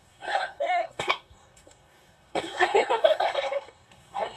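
Girls and a young woman laughing and shrieking in short bursts, with a sharp tap about a second in. The loudest burst of laughter comes about two and a half seconds in and lasts about a second.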